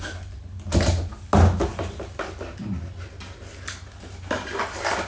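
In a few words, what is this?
card pack wrapper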